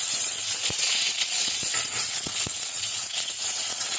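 Raw mango slices sizzling in hot mustard oil in a kadhai while being stirred with a wooden spatula, which knocks lightly against the pan a few times.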